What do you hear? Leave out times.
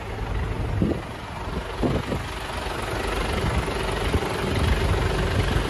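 Mitsubishi Fuso truck's diesel engine idling steadily, a continuous low rumble.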